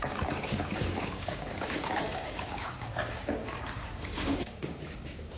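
Shelter dogs in their kennels making brief sounds, with irregular clicks and knocks scattered through.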